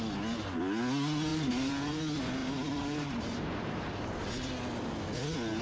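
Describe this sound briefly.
Yamaha YZ250 two-stroke dirt bike engine under hard riding, its pitch climbing and dropping over and over as the throttle is opened and closed around the track.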